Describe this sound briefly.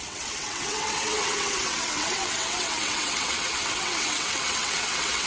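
Firecracker fountain (a "shower" flower-pot cracker) spraying sparks.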